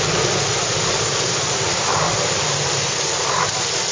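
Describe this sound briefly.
Steady rushing hiss of water jets from garden hoses spraying across the road and onto passing vehicles, mixed with wind noise on the microphone of a moving motorbike.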